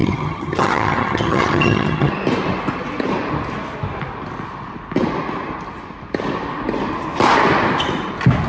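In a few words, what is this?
tennis ball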